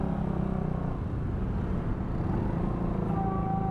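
Motorcycle engine running steadily under way, with road and wind rumble. A short steady tone enters about three seconds in.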